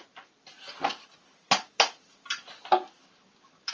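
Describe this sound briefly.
Airsoft guns being handled and moved: a scattered string of about nine sharp clicks and clacks.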